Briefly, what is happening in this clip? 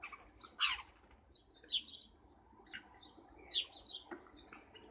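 Common starlings chirping and calling in many short, high notes, with wing flutters as birds fly to and from the water dish.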